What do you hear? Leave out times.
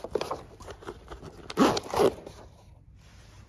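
Windsurf sail being handled: sail cloth crinkling and rustling while the zipper on the padded luff sleeve is worked open, with scraping and sharp clicks. It comes in two spells with a short lull between them.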